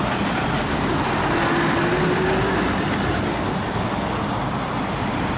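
A DAF articulated lorry pulling a refrigerated semi-trailer drives past and away: steady diesel engine and tyre noise that fades a little as it goes.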